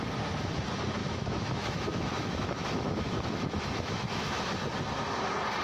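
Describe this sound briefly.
Steady rumble of a moving passenger train, heard from inside the coach by an open window, with wind buffeting the microphone.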